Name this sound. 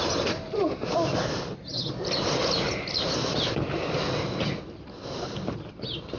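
outdoor ambience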